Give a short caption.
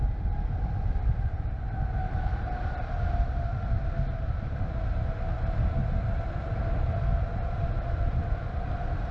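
Electric skateboard cruising on direct-drive hub motors: a steady motor whine that drifts slightly in pitch with speed, under heavy wind buffeting on the microphone.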